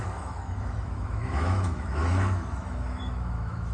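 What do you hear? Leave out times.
Off-road competition 4x4 truck engine revving up and down repeatedly.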